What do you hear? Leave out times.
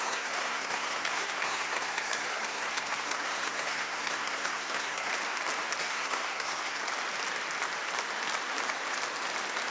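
Large audience applauding steadily, many hands clapping together.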